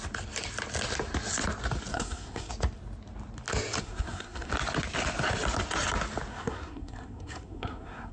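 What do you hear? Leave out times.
Cardboard pizza box handled and torn open by hand: a long run of sharp crackles, taps and scrapes of card, coming in bunches.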